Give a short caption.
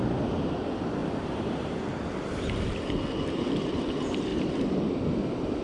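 Steady wind buffeting the microphone over the wash of breaking surf on an open beach.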